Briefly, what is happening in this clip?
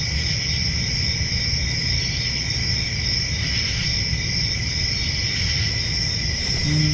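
Steady high chirring of crickets, a night-time insect ambience, with a low rumble underneath.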